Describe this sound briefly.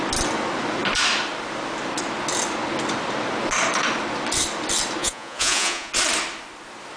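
Hand tools clicking and knocking on the aluminium crankcase of a 1995 Yamaha Big Bear 350 engine as the fasteners over the secondary shift drum's spring-and-ball detent are worked loose. Scattered sharp clicks, with several louder clanks.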